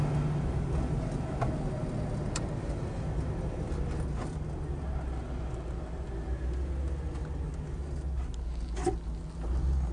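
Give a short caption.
Land Rover 90's 3.5-litre Rover V8 engine heard from inside the cab while driving.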